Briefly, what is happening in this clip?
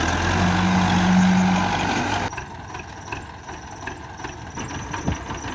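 Tractor engine running steadily and loud while a front loader tips a bucket of soil into a trolley.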